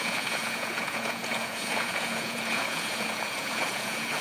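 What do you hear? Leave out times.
Car ferry's engines running: a steady, even hum carrying a faint low tone.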